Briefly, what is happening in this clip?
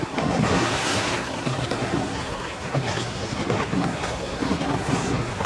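Wind buffeting the microphone over choppy open water, with waves splashing.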